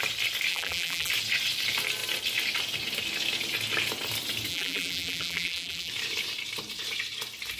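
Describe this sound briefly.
Hot oil sizzling steadily in a wok.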